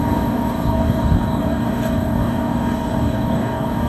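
5-ton LG mini-split outdoor unit running steadily, its inverter compressor turning slowly and its condenser fans on: a constant hum with a few steady tones over an even whoosh of air.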